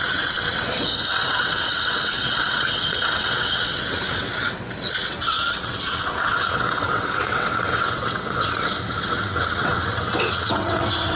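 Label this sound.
dental drill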